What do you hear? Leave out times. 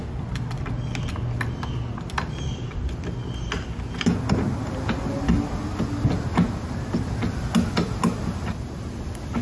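Irregular light metallic clicks and ticks from a nut being threaded onto a mounting bolt and turned with a small wrench.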